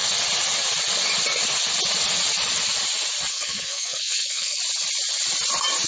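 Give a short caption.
Small puti fish (pool barb) sizzling steadily in a spicy gravy boiled down nearly dry in a metal karai, the sign the jhal is almost done.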